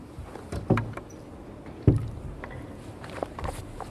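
Two dull thumps about a second apart, with scattered light knocks and clicks: people moving about at a table, handling papers and furniture.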